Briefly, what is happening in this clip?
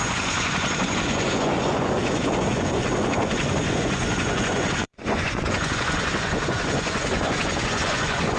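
Helicopter running nearby.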